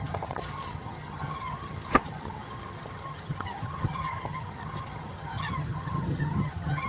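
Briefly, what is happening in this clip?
A flock of common cranes calling: many short, overlapping trumpeting calls throughout.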